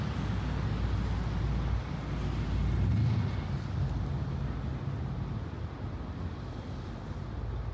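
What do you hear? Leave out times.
Low, steady rumble of a distant diesel freight locomotive, KCSM 4500, approaching at the head of its train.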